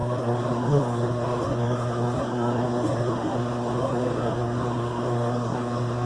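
Steady room hum and hiss, with a few faint scrapes of a vintage Frederick Reynolds straight razor across lathered stubble about two seconds in.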